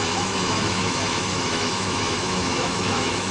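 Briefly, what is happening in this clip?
Steady hiss and hum of a robotic MIG welding station at work, welding a steel fuel tank's oil port, with no clear break in the sound.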